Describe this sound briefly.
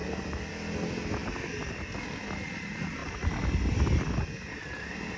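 Motorcycle engine running while riding, its revs rising and falling.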